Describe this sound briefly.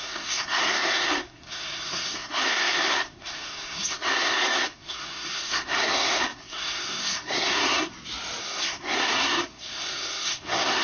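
A person breathing hard while blowing up a 36-inch latex balloon (Q36) by mouth.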